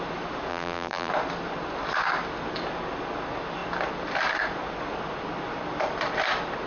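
AA batteries clicking and clacking as they are pushed into a Nikon SB900 flash's plastic battery compartment and the compartment is closed up: a scatter of sharp short clicks in small clusters, busiest in the last couple of seconds.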